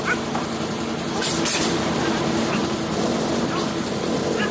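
Large truck's diesel engine idling steadily, with two short hisses of air about one and a half seconds in.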